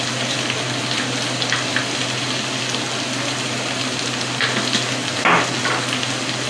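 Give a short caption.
Cut okra and onion sizzling in oil in a pan.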